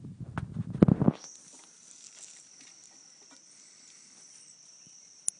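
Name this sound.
insect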